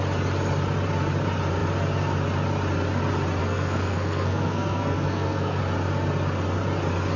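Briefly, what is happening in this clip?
Farm tractor's diesel engine running steadily, heard from the driver's seat.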